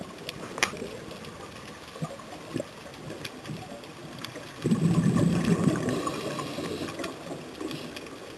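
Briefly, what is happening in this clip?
Scuba regulator breathing heard underwater through the camera housing.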